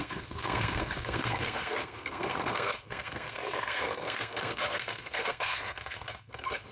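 Latex 260 modelling balloons squeaking and creaking as hands twist and squeeze them together, rubber rubbing on rubber in a quick run of short squeaks. It stops about six and a half seconds in.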